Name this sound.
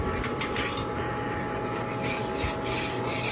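fork scraping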